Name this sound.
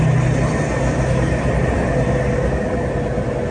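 rumble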